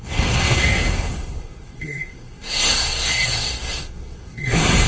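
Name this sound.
patient monitor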